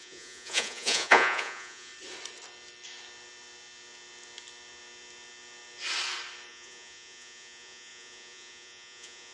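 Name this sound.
handling noise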